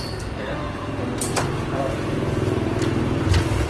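A steady low hum with a few short clicks and knocks: one at the start, two close together about one and a half seconds in, and a heavier knock near the end.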